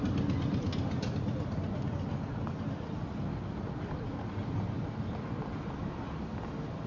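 Car cabin noise while driving: a steady low rumble of engine and tyres on the road, heard from inside the moving car.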